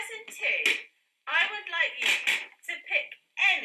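People talking in high-pitched voices, with one brief tap about a second in.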